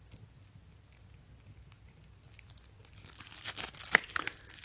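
Handling noise from a reading-glasses retail package: faint at first, then from about three seconds in a run of short crinkling, scratchy clicks of card and plastic being handled, loudest just after four seconds.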